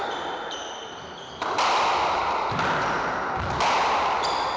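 Squash rally: the ball smacks off rackets and the court walls several times, each hit ringing out in the enclosed court, with high squeaks of rubber-soled shoes on the wooden floor and dull footfalls around the middle.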